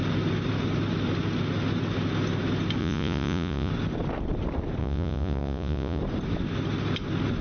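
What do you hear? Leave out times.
A vehicle engine idling steadily.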